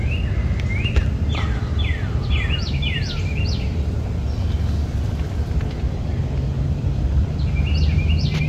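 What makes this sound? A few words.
bird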